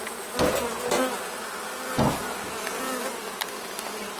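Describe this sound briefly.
A large honey bee colony buzzing steadily, thousands of bees clustered on exposed comb.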